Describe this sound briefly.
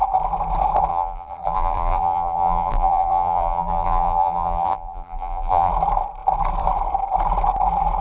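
Steady rumble of bicycle tyres rolling over asphalt, with wind, picked up by an action camera mounted on the handlebars of a child's bike.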